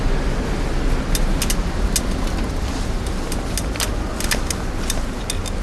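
Low wind and road rumble from a bicycle ride, with irregular sharp clicks and rattles from the bike.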